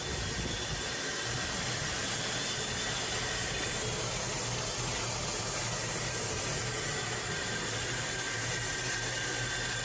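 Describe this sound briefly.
Volvo Penta 8.1L marine V8 starting from cold.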